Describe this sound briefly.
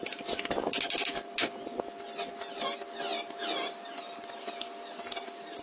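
Knife blade shaving and scraping bamboo.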